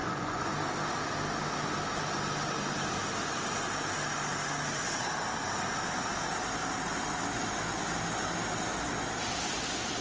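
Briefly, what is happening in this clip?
Class 159 diesel multiple unit pulling out of the station: the underfloor diesel engines run under power with a high whine over the engine note, and the carriages roll past on the rails.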